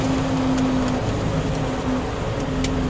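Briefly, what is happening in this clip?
Lorry's diesel engine running steadily while driving, heard from inside the cab: a low rumble with a steady hum, and a few light clicks and rattles scattered through it.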